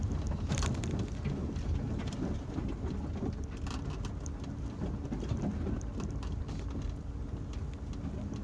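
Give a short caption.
Cabin noise of a 2001 Hyundai Santa Fe driving off-road on a rutted dirt track: a steady low rumble of engine and tyres, with scattered clicks and knocks from the body and stones under the wheels.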